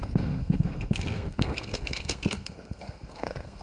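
Golden retriever crunching and chewing dry kibble from a plastic slow feeder bowl: quick, irregular crunches and clicks that ease off in the second half.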